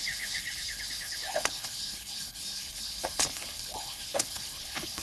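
Tropical forest ambience of calling birds and insects: a fast run of short high notes near the start, then scattered short chirps and a few sharp clicks over a steady high insect hiss.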